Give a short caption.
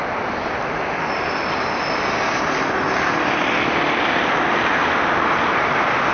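Broad rushing noise of passing vehicle traffic, growing steadily louder.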